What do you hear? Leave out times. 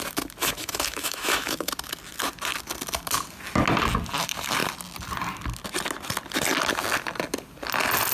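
A plastic-lined packet crinkling and tearing open.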